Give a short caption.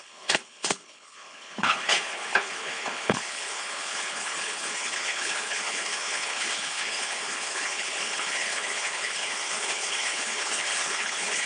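Woodworking sounds.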